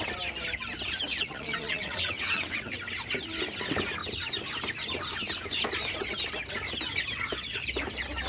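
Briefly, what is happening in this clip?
A flock of young native (kampung) chickens crowded at a feeder, cheeping and clucking continuously in a dense, high-pitched chorus.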